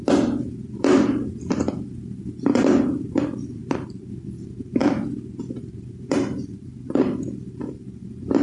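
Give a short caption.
White chalk crunching as it is chewed.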